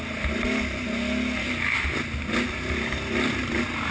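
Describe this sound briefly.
Utility ATV's engine running hard under race load, revving up and down over and over as the throttle is worked through the turns, with the rattle of the machine over rough ground.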